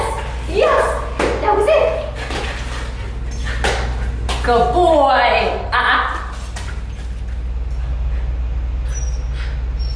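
Short wordless voice sounds in two spells, the first right at the start and the second about four and a half seconds in, with a few sharp knocks between them. A steady low hum runs underneath.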